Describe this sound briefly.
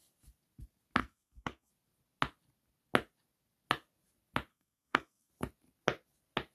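Bubbles of a large round rainbow silicone pop-it fidget toy pressed in one at a time with a finger.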